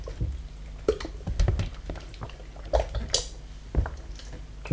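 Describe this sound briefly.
Pudding water slime being squished and worked, giving irregular wet squelches and sticky clicks.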